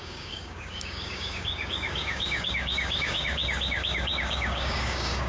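A songbird singing a fast run of repeated down-slurred chirps, about four or five a second, growing louder and stopping about four and a half seconds in. Beneath it runs a low steady rumble that swells about halfway through.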